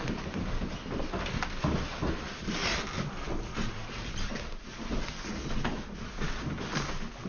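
Handling noise: irregular low thumps and rustles from footsteps and a handheld camera being carried, with bags on a wooden shelf being rummaged through near the end.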